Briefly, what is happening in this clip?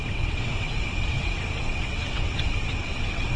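Night insects trilling steadily, one constant high-pitched tone over a low rumble.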